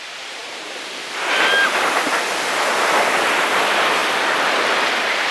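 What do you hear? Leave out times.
Sea surf breaking and washing up a sandy beach.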